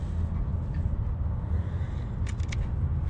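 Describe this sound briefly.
A steady low hum, with a few faint clicks scattered through it.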